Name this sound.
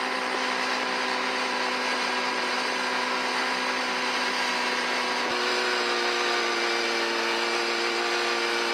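engine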